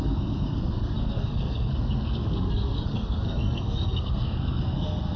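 Prehistoric forest ambience soundscape: a steady low rumble under many quick, high chirps, busiest in the middle.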